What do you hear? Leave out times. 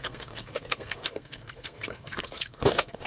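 Close-miked ASMR eating sounds of curry and rice eaten by hand: wet chewing and lip smacks, with squelching as bare fingers tear chicken and mix curry into rice. It is a dense run of small wet clicks and crackles.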